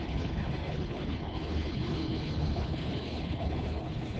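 Passenger coaches of a diesel-hauled train rolling slowly past, with a steady low drone and the even rumble of the moving train.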